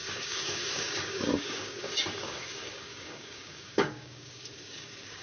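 Whisk stirring a flour-and-butter roux in a hot stainless steel pot, the roux sizzling as meat broth is added a little at a time. A sharp clink about three and a half seconds in.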